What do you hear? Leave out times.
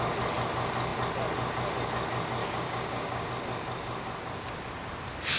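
Heavy diesel engine running steadily with a low hum.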